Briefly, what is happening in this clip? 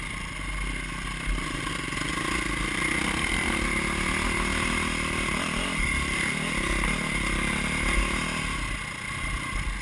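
Dirt bike engine running as the motorcycle is ridden over a bumpy forest trail.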